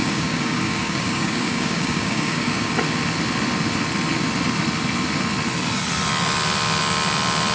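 Steady mechanical whir and rush of a firing gas boiler, with a combustion analyzer's sampling pump running, while the burner's gas is adjusted at the gas valve. A light click about three seconds in; the sound turns brighter and a little louder about six seconds in.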